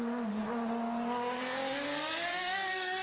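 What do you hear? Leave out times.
Osella PA 27 hillclimb sports-prototype racing car passing at full throttle.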